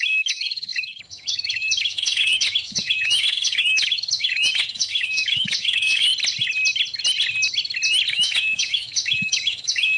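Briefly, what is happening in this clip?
Bird-lure recording of olive-backed tailorbird calls combined with ashy tailorbird calls.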